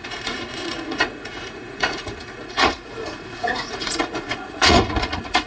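Scattered light taps and clicks, with one louder thump about four and a half seconds in, over a faint steady hum.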